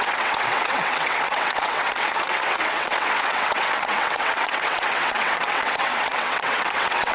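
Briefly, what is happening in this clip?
Audience applauding, dense clapping that holds steady throughout.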